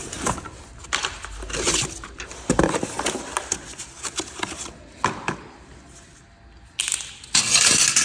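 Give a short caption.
Clutch parts and their cardboard box being handled on a concrete floor: irregular scraping and rustling with knocks.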